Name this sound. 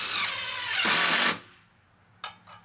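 power drill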